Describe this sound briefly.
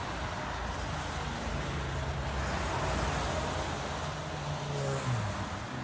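Motorway traffic streaming past on a rain-wet road: a steady hiss of tyres under the hum of car and truck engines.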